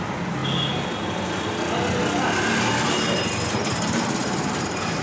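Busy roadside ambience: steady traffic noise with faint voices in the background.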